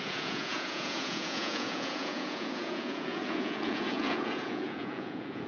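Red Arrows BAE Hawk T1 jets in close formation passing the crowd, the rush of their Adour turbofan engines swelling to its loudest about three and a half seconds in and easing off near the end.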